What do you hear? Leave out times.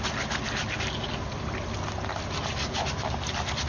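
Water from a garden hose running and splashing onto a plastic air-conditioner filter and wet concrete, with a sponge scrubbing the filter's mesh.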